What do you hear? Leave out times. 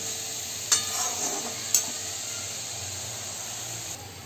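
Cauliflower and potato pieces sizzling in a black wok while a perforated steel spatula stirs them.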